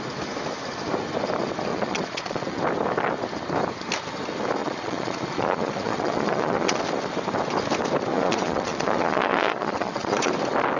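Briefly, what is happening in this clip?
Wind rushing over the microphone while riding a bicycle, a steady noise that swells and eases, with a few short clicks.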